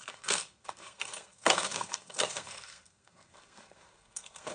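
Clear hard-plastic fishing lure case being handled, with clusters of sharp plastic clicks and clacks as crankbaits are lifted out of it.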